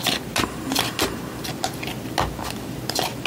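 2023 Panini Prizm Draft Picks cards being flipped through by hand, the front card slid off the stack to show the next. About ten short, sharp clicks and snaps come at uneven spacing.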